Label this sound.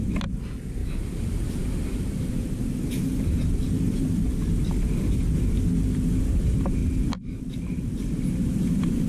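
birds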